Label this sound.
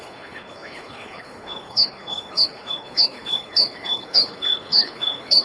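bird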